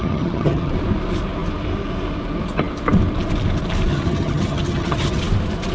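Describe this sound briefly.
Urban street ambience.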